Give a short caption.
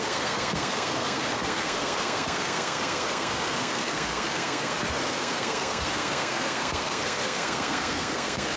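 Rushing water of a cascading mountain stream, a steady even hiss, with a few faint knocks.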